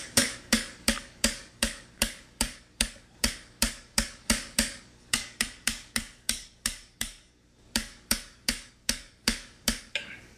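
Roughly thirty sharp taps at about three a second, with two short breaks: a red-handled tool knocking the tight cross pins into a Ruger 10/22's aluminium receiver to hold the trigger group in place.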